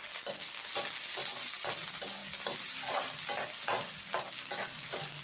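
Garlic and onion sizzling in hot oil in a metal wok while a metal spatula stirs and scrapes them, many short scraping strokes over a steady sizzle.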